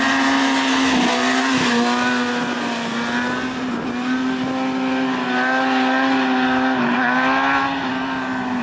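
Sportbike engine held at high revs at a steady pitch, wavering briefly a couple of times, then falling in pitch near the end as the revs drop or the bike goes past.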